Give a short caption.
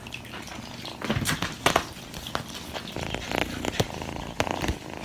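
Kitten purring steadily close to the microphone.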